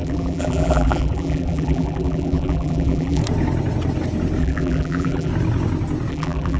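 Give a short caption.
A boat's engine running steadily at constant speed, a continuous low hum.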